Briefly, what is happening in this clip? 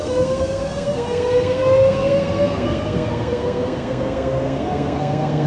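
Southeastern electric multiple unit pulling out along the platform.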